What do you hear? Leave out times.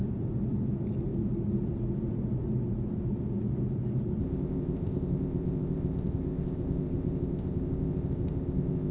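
Steady cabin noise of an airliner in flight: an even, unbroken low rumble of the engines and rushing air heard from inside the cabin.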